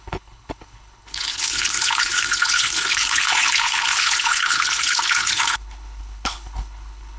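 Running water splashing, as from a tap, for about four and a half seconds, starting and stopping abruptly; a single sharp click follows.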